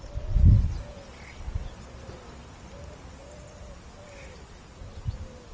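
A dove cooing faintly and repeatedly, a run of soft arched coos, with a brief high bird chirp or two. A low thump on the microphone comes about a second in, and fainter ones near the end.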